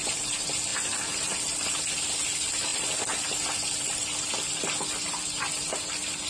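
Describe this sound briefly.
Hot oil sizzling steadily in a wok during deep-frying of tempeh, with scattered sharp pops and clicks.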